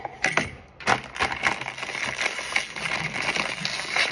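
Foil snack bag crinkling while potato chips rattle and crunch inside it as they are shaken out, a dense crackle with several sharper snaps.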